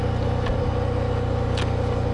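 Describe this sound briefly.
An engine running steadily at a constant speed.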